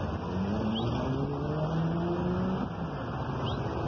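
A vehicle engine speeding up, its pitch rising over about two seconds and then falling away just before three seconds in, over a steady noise of traffic and wind.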